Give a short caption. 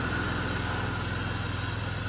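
A car door shuts with a bang.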